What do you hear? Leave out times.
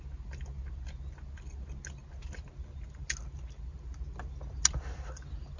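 Chewing and biting on a fried chicken wing.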